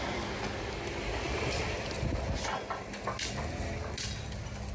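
Jeep engine running at low speed while the vehicle moves along a dirt trail. Sharp clicks or knocks come through from about two seconds in, roughly one a second.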